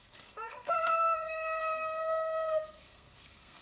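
A rooster crowing once: a short rising start, then one long, steady call of about two seconds that cuts off.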